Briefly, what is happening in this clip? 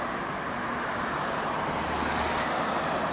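Road traffic: cars passing one after another, their tyre and engine noise swelling and fading.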